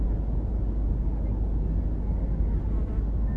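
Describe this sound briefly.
Steady low rumbling noise of wind buffeting the microphone, with no clear engine note in it.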